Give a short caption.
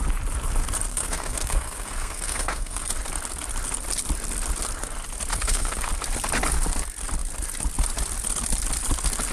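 Electric mountain bike ridden down a rough trail: tyres running over dirt and stones, with frequent knocks and rattles from the bike over a constant low rumble.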